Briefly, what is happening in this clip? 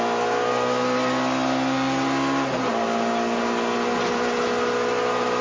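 Peugeot 106 rally kit car's engine heard from inside the cockpit, accelerating hard.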